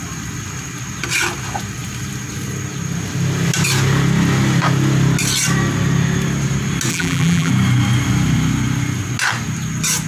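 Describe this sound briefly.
Bihon rice noodles being stir-fried in a large metal wok: a steady sizzle and the scrape of a metal spatula turning the noodles.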